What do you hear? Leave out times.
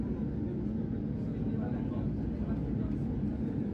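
Tram running along street track: a steady low rumble of wheels on rails with a constant hum.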